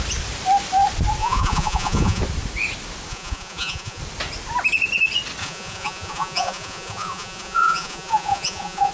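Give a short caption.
Pied butcherbird singing: a string of short, clear fluting notes and pitch glides, spaced irregularly.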